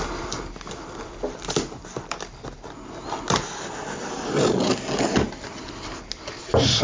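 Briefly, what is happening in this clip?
A knife slitting the packing tape on a cardboard box and the cardboard flaps being pulled open: scraping and rustling of cardboard and tape, broken by several sharp knocks and taps.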